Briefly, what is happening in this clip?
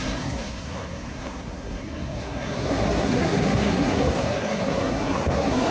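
Sea waves breaking and washing up a sandy beach, with wind buffeting the microphone.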